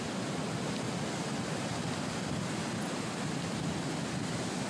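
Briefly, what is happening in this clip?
Sea surf breaking and washing over flat shoreline rocks: a steady rushing that swells and ebbs, with wind rumbling on the microphone.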